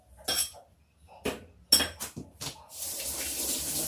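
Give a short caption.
A few sharp clicks and knocks of a knife and dishes at a kitchen sink.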